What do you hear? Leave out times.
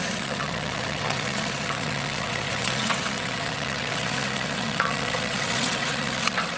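Compact tractor engine running steadily, with a few short light clanks.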